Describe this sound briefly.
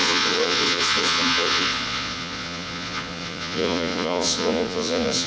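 Audio-mode output of an ST-400 Cayman nonlinear junction detector.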